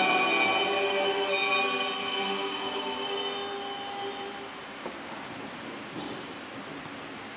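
Bells ringing: a cluster of sustained metallic tones struck more than once, dying away about three and a half seconds in. Then there is only faint church room noise with a couple of soft knocks.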